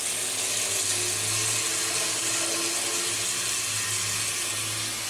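Water running from the tap of a stainless-steel all-in-one washbasin unit into its steel basin, switched on by its water button: it starts suddenly with a click, then runs as a steady rush with a low hum beneath.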